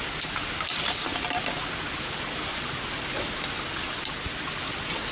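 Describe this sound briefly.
Scattered clinks and knocks of a metal cooking pot and its lid and of bamboo sticks being handled at an open fire pit.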